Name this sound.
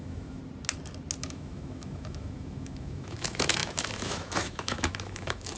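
plastic wrapper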